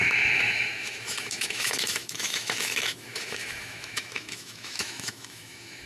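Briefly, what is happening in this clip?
Yu-Gi-Oh trading cards and a foil booster-pack wrapper being handled: quiet scattered clicks and crinkles.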